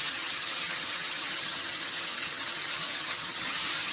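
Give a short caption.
Chopped leek and onion sizzling in oil in a frying pan, stirred with a plastic spatula, with a few light scrapes as the leek is pushed off a cutting board into the pan.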